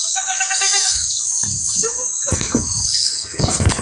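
A steady high insect drone runs through, with a goat kid's short bleat about half a second in. Two sharp knocks come later, the second near the end.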